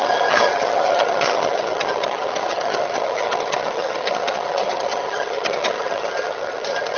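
MTH G-scale model train running on its track as the passenger cars roll past: a steady mechanical hum with many irregular wheel clicks over the rail, slowly fading as the train moves away.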